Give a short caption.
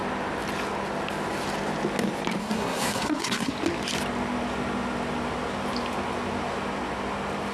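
Steady low hum throughout.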